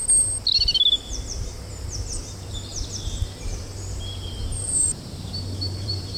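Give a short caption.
Small birds chirping and calling, faint, with a few louder bursts of calls.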